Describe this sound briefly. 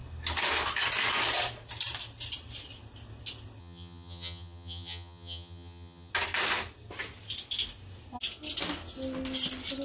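Metal measuring spoons on a ring clinking and rattling against each other and the counter as flour is scooped and levelled: a scattered series of sharp clicks.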